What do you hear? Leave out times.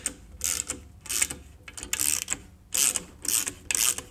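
Socket ratchet wrench clicking in repeated bursts as it turns the forcing screw of a gear puller, drawing the pulley off an old 1 HP Driver Line electric motor's shaft.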